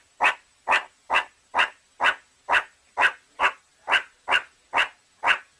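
Meerkat calling: a steady series of short, sharp calls about two a second, some sixteen in all, evenly spaced with gaps between.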